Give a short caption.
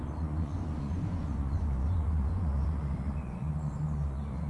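Outdoor ambience: a steady low rumble that swells and eases a couple of times, with faint, scattered bird calls in the background.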